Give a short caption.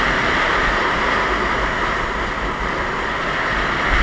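Skis sliding and scraping over packed snow during a fast downhill run, with wind buffeting the microphone.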